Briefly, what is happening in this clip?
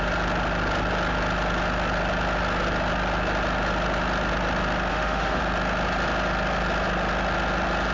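Steady engine and road noise heard from on board a vehicle cruising along a motorway, with a constant high-pitched whine over a low drone.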